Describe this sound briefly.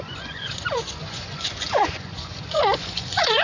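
Grey francolin calling.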